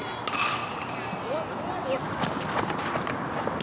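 Metal baseball bat striking a pitched ball about half a second in: a sharp ping with a brief metallic ring. A few lighter clicks and distant voices follow.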